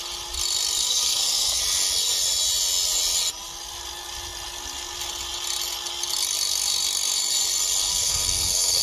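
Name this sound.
angle grinder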